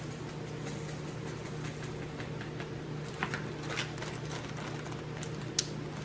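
Small plastic zip-lock bag of round diamond painting drills being handled, with a few faint clicks and rustles, over a steady low hum.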